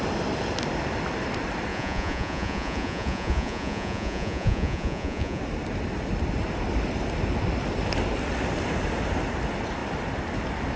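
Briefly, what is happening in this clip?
Wind buffeting the microphone over the steady wash of ocean surf on an open sandy beach, a rough low rumble with no pauses.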